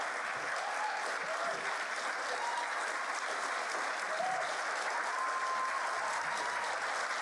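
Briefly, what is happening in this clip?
Audience applauding steadily.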